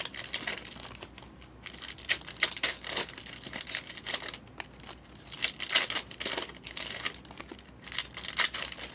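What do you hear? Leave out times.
Plastic wrapping on trading-card mega boxes and their packs crinkling and tearing as they are ripped open, in irregular bursts of crackle.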